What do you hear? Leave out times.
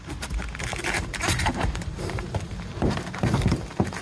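Scattered plastic knocks, clicks and rubbing as an original Audi S3 8L sun visor is handled and pushed into its mount at the headliner.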